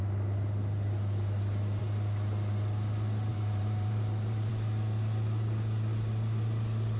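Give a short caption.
Outboard motor running steadily at speed, a constant low drone, over the rush of wind and water as the boat planes.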